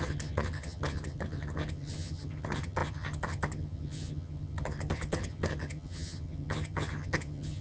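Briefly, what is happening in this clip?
Mechanical pencil scratching on loose-leaf paper in many quick, short strokes, writing out a column of numbers.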